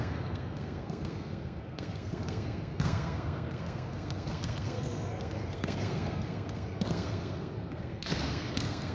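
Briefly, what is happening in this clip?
Volleyballs being hit in spiking practice and bouncing off the hard gym floor.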